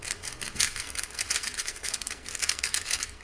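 YJ textured plastic 3x3 speed cube being turned by hand: a rapid, irregular clatter of clicks as its layers rotate. The cube is tightly tensioned.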